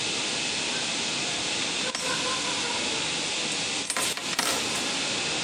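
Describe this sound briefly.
Steady loud air hiss from the welding station.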